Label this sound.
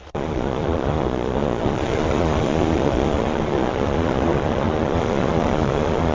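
wind and surf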